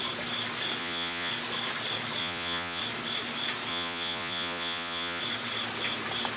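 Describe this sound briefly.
An insect chirping steadily: one high-pitched note repeated in an even, rapid pulse. It sits over a constant background hiss.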